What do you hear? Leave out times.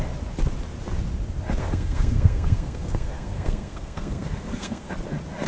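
Footsteps walking at a steady pace on a stony dirt path, over a low rumble.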